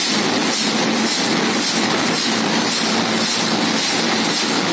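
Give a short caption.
Large 1933 Burmeister & Wain diesel engine running, a steady, even clatter of repeating strokes over a constant hiss.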